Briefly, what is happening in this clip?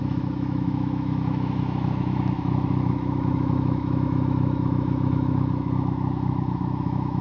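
2015 Ford Focus ST's turbocharged 2.0-litre four-cylinder through a Hooker Blackheart 3-inch stainless catback exhaust, heard from inside the car while accelerating, the revs climbing and dropping back at several upshifts.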